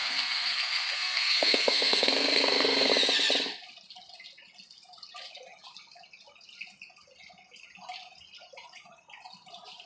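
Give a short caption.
Cordless drill running in bursts as it bores into a wooden board, with a steady high motor whine.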